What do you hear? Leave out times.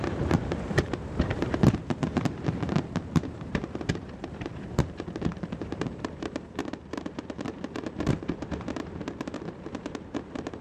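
Fireworks going off in a rapid, irregular stream of bangs and crackling pops.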